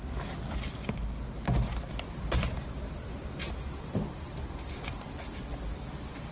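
Handling noise from a sneaker being turned over in the hands: two sharp knocks a little under a second apart, a softer one a couple of seconds later, and faint rustling.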